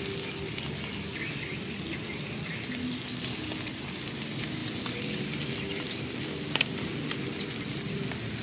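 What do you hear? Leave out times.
Split mouse carcasses sizzling on a wire grill over charcoal.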